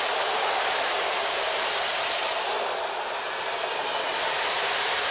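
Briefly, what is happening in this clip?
Intercity passenger coaches rolling past on the rails, a steady noise of wheels and running gear.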